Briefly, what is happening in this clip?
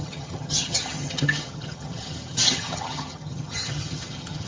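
Metal spoon stirring bamboo shoots in coconut-milk gravy in a stainless steel saucepan, clinking and scraping against the pot at irregular intervals over a low steady hum.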